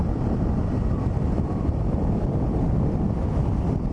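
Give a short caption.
Steady wind noise on the microphone over the low rumble of a motorcycle riding at speed.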